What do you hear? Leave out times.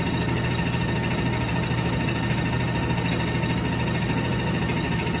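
IFB Senorita WXS front-loading washing machine running mid-cycle: a steady, unchanging mechanical hum and vibration, a low drone with a few constant whining tones above it.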